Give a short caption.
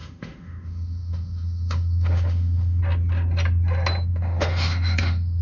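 Scattered metallic clinks and taps of hand tools and loose clutch parts being handled.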